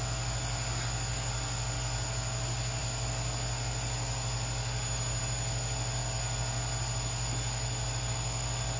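Steady low electrical hum with a faint hiss from a TV playing a silent stretch of a VHS tape between segments.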